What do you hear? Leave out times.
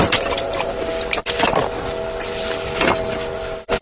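Knocks and scrapes of hands and a paintbrush working paint over a cement sculpture.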